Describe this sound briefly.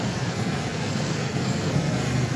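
Steady traffic noise from a busy road running alongside.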